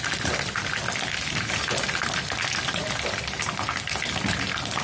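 Chicken wings and a chicken leg frying in hot oil in a wok: a steady sizzle full of small crackling pops from the skin.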